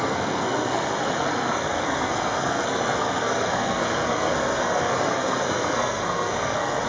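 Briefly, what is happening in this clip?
The Falls of Dochart rushing over flat rock ledges and through rapids: a steady, even rush of water with no break.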